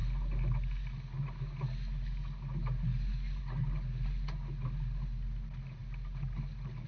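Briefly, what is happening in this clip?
A 250-horsepower outboard motor running steadily as the boat trolls, heard as a loud, deep drone mixed with water and wind noise.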